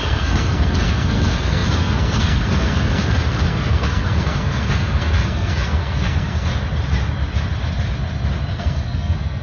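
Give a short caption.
Cars of a very slow-moving mixed freight train rolling past close by: a steady low rumble with a run of clicks from the wheels crossing rail joints.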